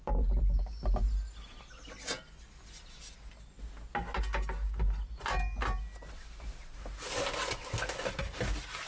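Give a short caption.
Small metal camping gear being handled: a folding pocket stove and metal tray clink and clatter on a wooden table in a run of sharp knocks.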